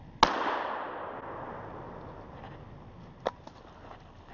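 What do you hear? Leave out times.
A single .410 shotgun shot.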